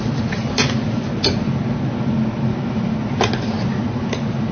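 About five faint, sharp clicks and taps of small model-helicopter parts and tools being handled, the loudest just under a second in.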